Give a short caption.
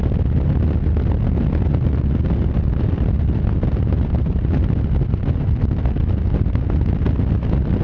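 Wind buffeting a motorcycle-mounted microphone over the steady low running noise of a Honda Varadero motorcycle cruising along a road. The noise stays even throughout, with no gear changes or revving standing out.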